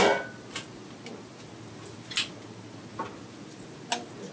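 Kitchen tongs clicking and tapping against a nonstick air fryer basket while chicken wings are turned over: one loud clack right at the start, then a few sharp, scattered ticks.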